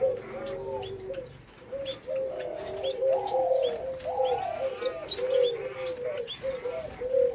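Eurasian collared dove giving a steady run of short, low coo notes, about three a second, with a few longer rising-and-falling notes around the middle.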